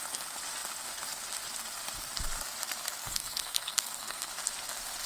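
Boneless chicken thigh and chopped onion frying on low heat in a nonstick pan: a steady sizzle with scattered small crackles. A light thump comes about two seconds in as a block of butter is dropped into the pan.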